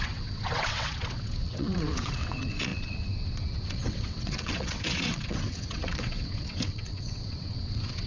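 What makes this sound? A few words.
insects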